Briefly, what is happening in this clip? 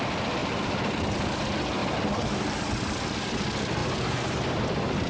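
Racing kart engine running, heard through an onboard camera: a loud, steady drone with a dense rushing noise over it.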